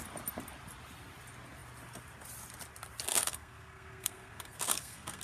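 Plastic packaging crinkling and rustling in short bursts, with a few light clicks, as tool accessories are unwrapped, over a low steady hum.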